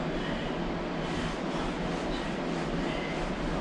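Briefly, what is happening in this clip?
A man breathing hard from the exertion of a bodyweight workout, over a steady background hiss.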